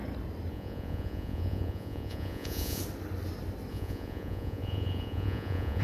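Scissors cutting the paper of a rolled paper tube, with a short crisp snip or rustle of paper about three seconds in, over a steady low hum.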